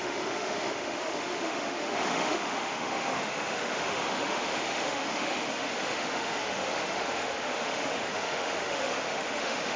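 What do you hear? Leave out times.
Small stepped waterfall: white water pouring over a ledge into a pool, a steady, dense rush.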